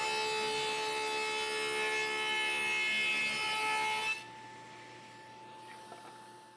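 Table saw with a quarter-inch dado blade cutting a dado in a half-inch oak board: a steady whine with many overtones. About four seconds in, the cut ends and the saw runs on more quietly, then the sound cuts off abruptly near the end.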